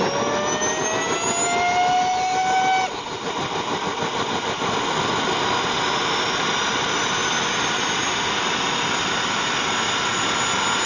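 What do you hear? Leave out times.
A JetCat model turbine doing a kerosene start. A whine rises steadily and grows louder as the engine is spun up and accelerates.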